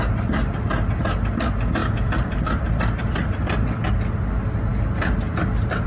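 Scissors snipping through folded fabric, cutting a sleeve curve in short strokes about three a second, over a steady low hum.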